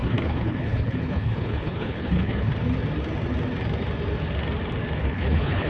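Scania K280UB city bus heard from inside the cabin: diesel engine and road noise running steadily, with faint rising engine tones, growing louder near the end as the bus picks up speed.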